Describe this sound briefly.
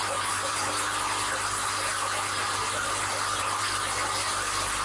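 Steady running and bubbling water of an aquarium's filter outflow and air bubbles breaking the surface, with a low steady hum underneath.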